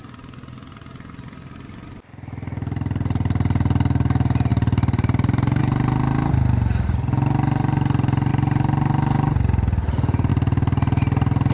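Royal Enfield single-cylinder motorcycle engine running on the move, heard close from the rider's seat. It is fairly quiet at first; about two and a half seconds in it turns suddenly loud and keeps running hard, with two brief dips in pitch and loudness around the middle and two-thirds through.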